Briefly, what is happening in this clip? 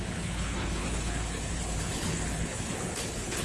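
Freight train of refrigerated boxcars rolling past, steel wheels running on the rails with a steady rumble.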